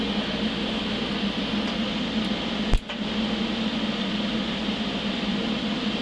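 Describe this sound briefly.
Steady hum and hiss of TIG welding while thin-walled steel tube is tack-welded.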